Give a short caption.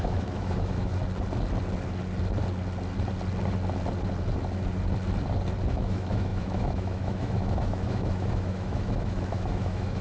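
EGO Power+ LM2135SP 56 V battery self-propelled lawn mower running and cutting grass: a steady electric-motor hum under the rough rush of the blade going through the grass.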